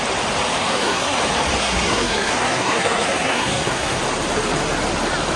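Mountain stream flowing over rocks, a steady rushing hiss of water.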